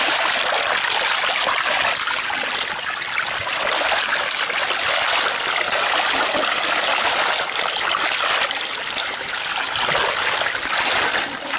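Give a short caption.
Running water: a steady stream of water flowing and splashing, with irregular louder splashes throughout.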